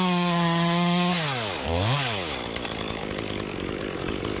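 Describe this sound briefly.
Chainsaw cutting a rigged pin oak limb.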